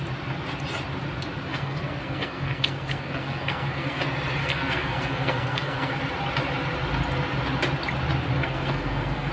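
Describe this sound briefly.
Wet chewing with small scattered mouth clicks from someone eating with her hands, over a steady low hum.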